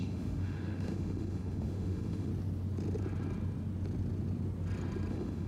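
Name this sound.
cat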